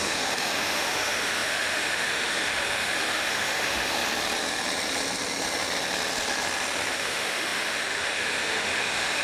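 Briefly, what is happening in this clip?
7-inch angle grinder fitted with a grinding cup running steadily against a flat steel welding-table top, a steady high whine over the grinding noise. It is grinding spatter, high spots and rust off the table.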